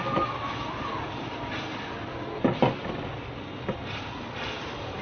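Spice-and-oil curry gravy sizzling steadily in a black karahi on a gas burner, with a couple of sharp clicks about two and a half seconds in and another near the four-second mark.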